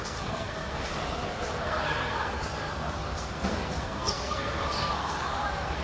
Soundscapes > Urban
Tirana Residential amb2
A quiet morning in a residential street in Tirana, Albania. Schoolyard nearby, a few birds, an air conditioner, some cars, people passing by. 2 x Micbooster EM272 mics in AB stereo (+/- 80cm)
schoolyard, Shqiptar, ambiance, ambience, city, air-conditioner, field-recording, albania, urban, tirana